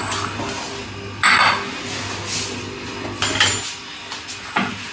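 Kitchen clatter of utensils and dishes on the counter: one sharp clack about one and a half seconds in, then a few lighter clicks and knocks near the end.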